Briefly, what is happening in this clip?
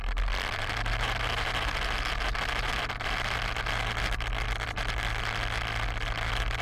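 Quad bike (ATV) engine running steadily on the move, heard from a camera mounted on its front rack, under a constant rush of wind and track noise.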